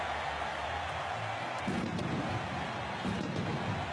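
Stadium crowd cheering steadily after a Buccaneers touchdown, with sharp bangs from the Raymond James Stadium pirate ship's celebration cannons, a pair about two seconds in and another pair a little after three seconds.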